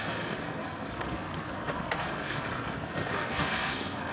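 Wind buffeting the microphone over open water, with waves lapping, and a single sharp click about two seconds in.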